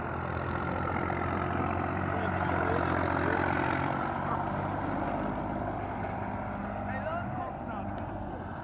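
Massey Ferguson 35X tractor's diesel engine running steadily, growing louder to a peak about two and a half to three and a half seconds in and then easing off.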